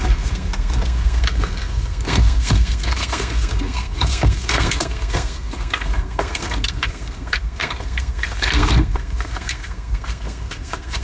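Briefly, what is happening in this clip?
Handling noise from a truck's A/C evaporator housing and coil being lifted and shifted by hand.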